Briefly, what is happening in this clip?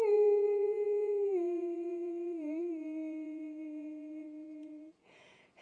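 A woman humming a slow, wordless healing chant in four long phrases. Each phrase steps down through a few held notes and fades, with short pauses between.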